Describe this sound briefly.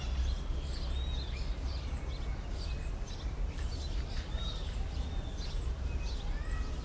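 A steady low rumble with birds chirping on and off, short high calls scattered throughout.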